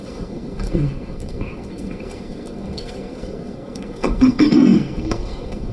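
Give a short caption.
Close-miked chewing and biting of French fries: small wet clicks and crunches of eating.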